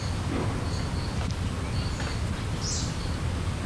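Outdoor garden ambience: a steady low rumble with birds chirping now and then in short high notes, and a louder bird call about three seconds in. A single sharp click about one and a half seconds in.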